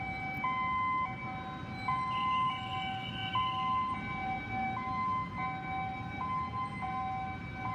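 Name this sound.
ambulance siren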